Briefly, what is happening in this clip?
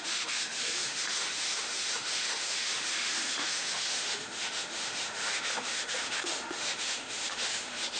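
Cotton cloth rubbing and wiping over shell cordovan leather shoes and along their sole edges: a continuous dry scuffing with small clicks from the handling.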